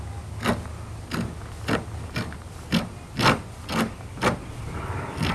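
Sharp knife cutting through an alligator gar's hard, scaly hide: a run of crisp clicks, about two a second, from about half a second in until near the end.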